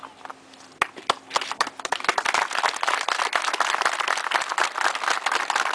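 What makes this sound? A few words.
crowd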